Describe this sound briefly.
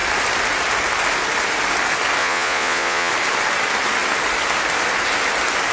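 Large theatre audience applauding steadily, sustained clapping for the cast's bows at an opera curtain call.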